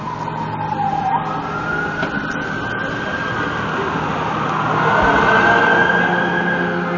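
An emergency vehicle's siren wailing in slow sweeps that dip and rise in pitch, loudest just past the middle and easing near the end, over the noise of street traffic.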